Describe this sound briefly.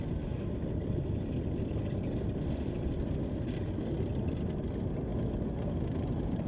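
Armoured military vehicle engines running steadily with a rushing, noisy rumble.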